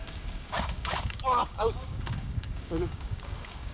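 Short shouted calls from men's voices, with a few sharp clicks or snaps about a second in.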